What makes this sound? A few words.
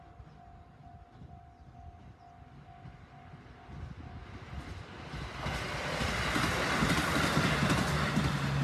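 train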